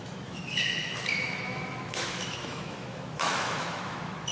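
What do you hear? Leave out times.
Badminton doubles rally: rackets striking a shuttlecock again and again, mixed with short squeaks of court shoes on the mat floor, echoing in a large sports hall, over a steady low hum.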